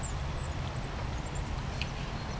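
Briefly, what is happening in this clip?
Outdoor riverbank ambience: a steady low rumble.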